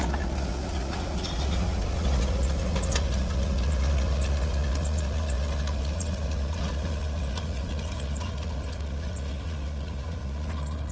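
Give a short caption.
Six-cylinder tractor engine running steadily under load as it pulls a seed drill.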